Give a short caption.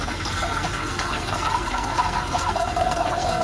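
Water pouring into a stainless steel saucepan, filling it with a steady stream and a faint ringing tone from the pan.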